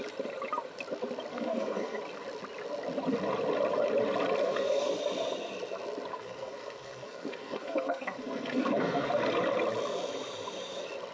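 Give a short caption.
Scuba diver breathing through a regulator underwater.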